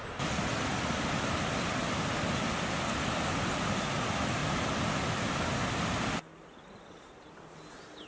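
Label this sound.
waterfall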